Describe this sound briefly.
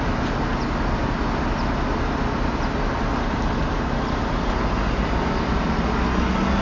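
A truck engine running steadily throughout.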